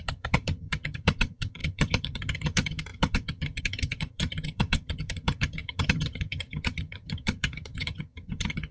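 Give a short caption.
Continuous typing on a Royal Kludge RK N80 low-profile mechanical keyboard, its LoPro Jerzi Brown switches and DS ABS low-profile keycaps making a rapid run of keystrokes.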